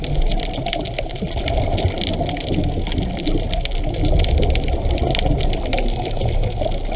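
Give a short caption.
Muffled underwater sound of a scuba diver's regulator and exhaled bubbles, a continuous gurgling rush, with a steady crackle of small clicks over it.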